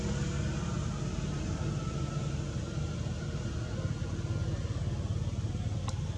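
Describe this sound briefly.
Steady low background rumble.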